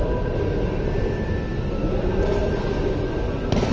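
Steady low rumble of ambient noise in a large indoor sports hall, with one sharp impact near the end: a takraw ball being kicked.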